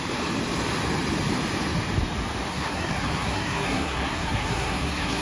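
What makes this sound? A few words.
surf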